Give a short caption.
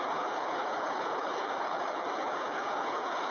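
Fast river water rushing steadily over rocks and through rapids.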